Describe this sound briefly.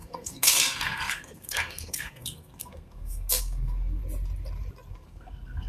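Periwinkles in their shells tipped into a pot of soup: a run of sharp clicks and rattles as the shells knock against each other and the pot.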